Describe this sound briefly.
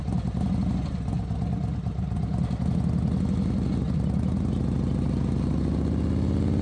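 Motorcycle engine running at low revs while riding, a steady low drone.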